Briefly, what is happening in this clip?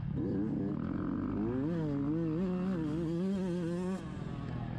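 Fantic motocross bike's engine under hard riding, its pitch rising and falling quickly with the throttle.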